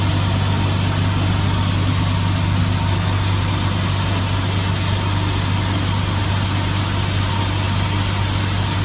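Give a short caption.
Automatic-feed circular-saw edging machine running, its paired saw blades trimming the bark edges off a log slab, with a steady machine noise.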